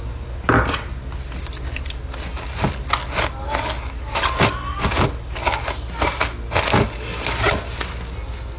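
Plastic cling wrap crinkling and crackling irregularly as it is handled and pulled off a glass bowl, with a sharp crackle about half a second in.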